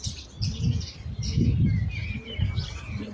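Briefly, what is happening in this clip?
European goldfinch calling faintly in short twittering chirps.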